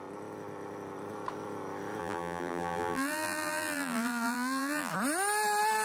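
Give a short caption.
Husqvarna two-stroke chainsaw at full throttle cutting through a log, its pitch wavering under load.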